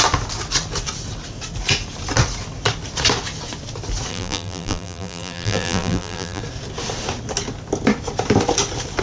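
Cardboard box being opened by hand: flaps pulled back and the inner box worked out, with irregular sharp taps, scrapes and rustles of the paperboard.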